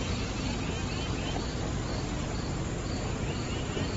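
Insects chirping in a quick, regular pulse over a steady outdoor hiss, with two short runs of faint higher chirps.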